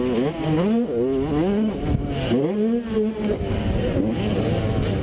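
Small youth motocross bike engine ridden hard, its pitch climbing and dropping several times as the throttle is worked and gears change, heard from a camera on the rider's helmet.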